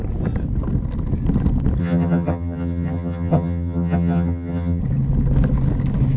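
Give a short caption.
A cyclocross bike ridden fast over rough grass, heard from an onboard camera: a steady low rumble of tyre and frame vibration mixed with wind buffeting the microphone.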